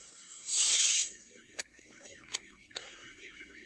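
Fireworks throwing sparks: a loud hissing rush about a second in, with sharp pops before and after it.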